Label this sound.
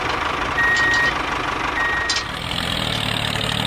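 vehicle engine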